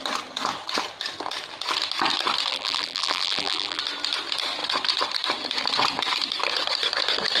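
Wire whisk beating thick sweetened strained yogurt (shrikhand) in a bowl: fast, continuous clicking and scraping of the wires against the bowl. The whisking works in powdered sugar so that no sugar granules are left.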